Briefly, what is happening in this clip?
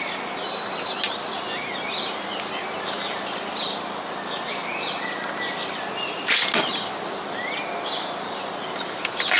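Shots from a Bear Grizzly 58-inch one-piece recurve bow.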